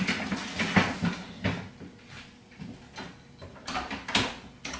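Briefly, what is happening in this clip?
Kitchen cupboard doors and drawers being opened and shut, with things clattering as they are handled.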